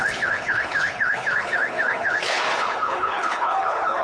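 Car alarm set off by a nearby controlled explosion, warbling in quick falling-and-rising chirps, about four a second. A second sharp bang cuts in about two and a half seconds in, and the alarm goes on lower and fainter after it.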